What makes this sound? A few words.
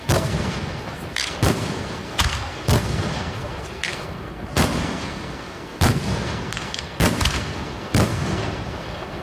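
fireworks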